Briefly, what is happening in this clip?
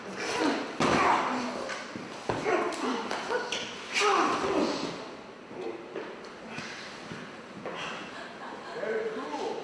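Stunt fight rehearsal on floor mats: bodies and feet thudding onto the mats in several sharp impacts, with shouts and grunts of effort from the performers.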